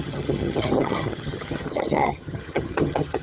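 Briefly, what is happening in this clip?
Indistinct talking.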